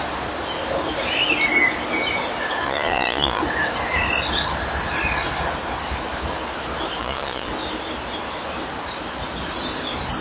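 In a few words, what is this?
bird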